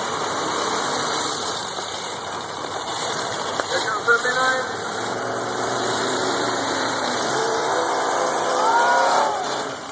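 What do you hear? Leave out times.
Demolition derby cars' engines revving up and down again and again as they push and ram one another, heard over a steady crowd din, with a few sharp knocks of cars hitting.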